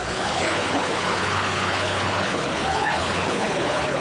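Fire engine's motor running close by: a steady low hum under a broad hiss, the hum easing a little past the middle, with a few voices of people around it.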